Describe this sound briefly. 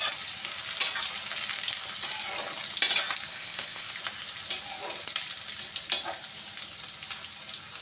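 Sliced onions frying in hot oil in a metal kadai, a steady sizzle throughout. A perforated metal skimmer stirs them, with occasional sharp scrapes and knocks against the pan.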